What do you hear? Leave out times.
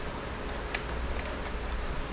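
Typing on a computer keyboard: scattered, irregular keystrokes, several in quick runs, over a steady low hum.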